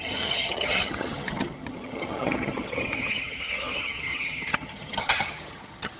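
Mountain bike riding past on the race course: tyre and drivetrain noise, with several sharp clicks in the second half.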